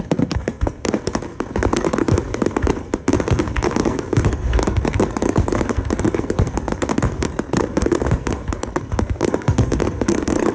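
Fireworks barrage: many aerial shells bursting in quick succession, a dense, unbroken string of bangs and crackles.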